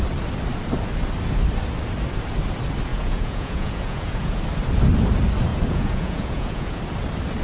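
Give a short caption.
Heavy, steady rain with thunder rumbling several times over it.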